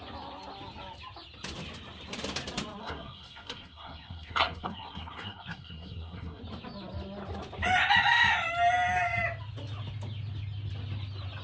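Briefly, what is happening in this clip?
Chickens clucking in a pen.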